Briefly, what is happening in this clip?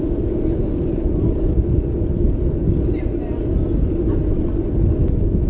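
Steady, muffled rumble of wind and rolling noise picked up by an action camera moving along a street.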